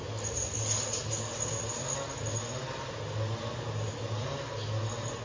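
Cat teaser toy jingling and rattling in light, irregular bursts as kittens bat at it, with a low pulsing hum underneath.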